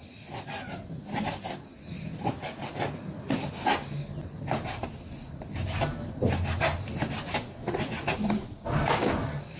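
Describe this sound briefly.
Cleaver slicing raw pork on a bamboo cutting board: irregular knocks of the blade meeting the wood.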